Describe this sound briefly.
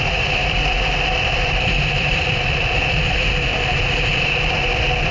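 Motorcycle engine running steadily while riding.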